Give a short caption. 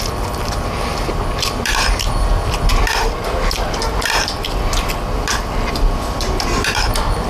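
Metal spoon clinking and scraping against a bowl of fried rice while eating.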